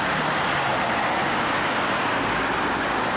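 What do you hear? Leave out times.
City road traffic noise, a steady wash of passing vehicles.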